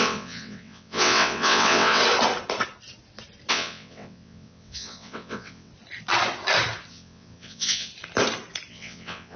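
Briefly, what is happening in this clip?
Small plastic containers being handled and opened.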